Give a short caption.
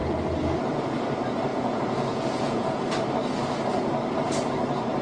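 Drum coffee roaster running: a steady mechanical rumble and rattle.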